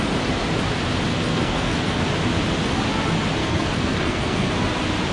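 Savica waterfall pouring into its plunge pool: a steady, even rush of falling water.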